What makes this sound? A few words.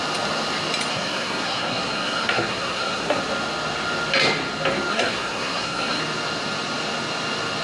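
motor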